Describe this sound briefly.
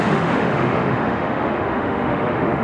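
M270 Multiple Launch Rocket System firing a rocket.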